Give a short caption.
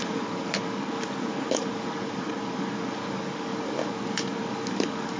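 Plastic Lego bricks clicking and knocking as small Lego puzzle boxes are handled and set down: a handful of sharp, separate clicks.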